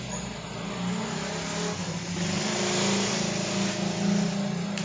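A motor vehicle engine running nearby, its low hum growing louder over the first four seconds, with a few sharp clicks near the end.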